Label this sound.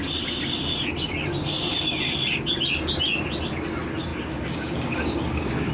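bulbul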